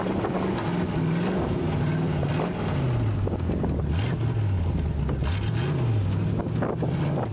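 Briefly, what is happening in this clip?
Hot rod's engine revving up and falling back about a dozen times as it is driven hard through donuts on snow.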